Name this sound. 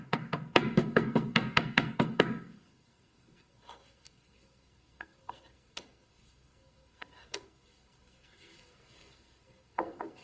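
hammer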